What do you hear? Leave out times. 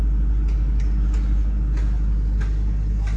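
A large engine running steadily at low revs, a deep hum.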